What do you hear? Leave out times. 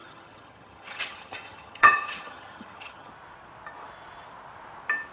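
New brake pads being pushed into a Renault Master's rear brake caliper: scattered metal-on-metal clinks and taps from the pad backing plates against the caliper.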